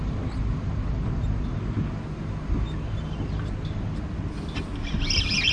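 Steady low rumble of wind buffeting the microphone on an open boat deck. About three-quarters of the way in, a fast, high-pitched chattering sound comes in as the rod is swept back onto a fish.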